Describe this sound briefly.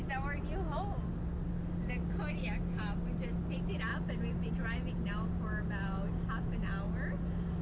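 Pickup truck's engine and road noise as heard inside the cab while towing a travel trailer: a steady low drone that does not change in pitch. The engine is running at fairly high revs under the trailer's weight.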